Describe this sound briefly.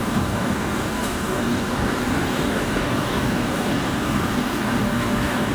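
Steady loud roar of a commercial kitchen's gas wok range and extraction, with a few sharp metal clanks scattered through it.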